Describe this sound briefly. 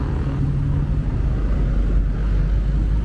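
Street traffic with motorcycles and cars passing, a loud, steady low rumble.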